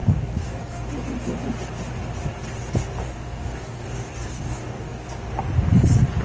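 A wood lathe runs with a steady low hum while a hand-held applicator rubs sanding sealer onto the spinning spalted gumbo limbo bowl. A louder scuffing rub comes about six seconds in.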